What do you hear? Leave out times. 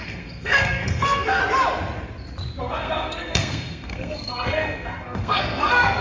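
A volleyball rally in an echoing gym.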